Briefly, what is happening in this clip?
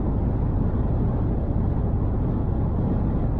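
Steady road and tyre noise of a car cruising at motorway speed, heard from inside the cabin.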